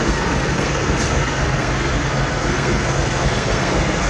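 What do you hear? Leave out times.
Diesel engines of asphalt paving equipment running steadily, a continuous heavy engine drone with dense mechanical noise over it.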